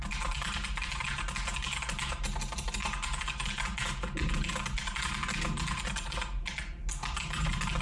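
Fast typing on a computer keyboard: a steady stream of key clicks with a few short breaks, about six seconds in.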